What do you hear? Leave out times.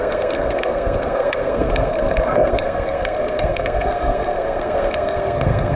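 Underwater sound picked up by a snorkeling camera.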